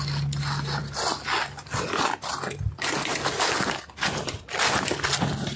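Footsteps crunching through dry fallen leaves and brushing past dry reeds and undergrowth at a walking pace.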